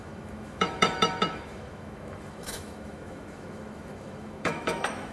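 Cookware clinking and knocking as a wooden spoon stirs chicken pieces in a frying pan: two quick runs of four or five ringing knocks, about half a second in and again about four and a half seconds in, with a short scrape between them.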